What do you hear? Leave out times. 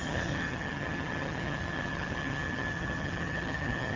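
Split-type air conditioner outdoor unit running during refrigerant charging, its compressor and fan giving a steady drone with a thin constant whine.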